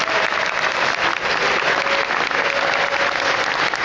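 Audience applauding steadily: many hands clapping at once, a dense patter of individual claps.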